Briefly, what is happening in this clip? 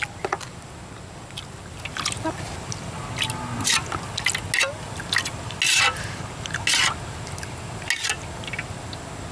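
Eating sounds: a metal spoon clinking and scraping in a metal wok as sauce is spooned over braised eggs, with chewing and mouth sounds.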